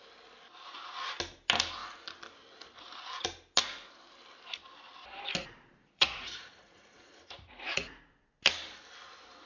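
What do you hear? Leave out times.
A fingerboard rolling on a wooden tabletop.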